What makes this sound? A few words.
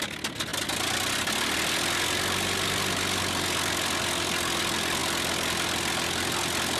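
aircraft engine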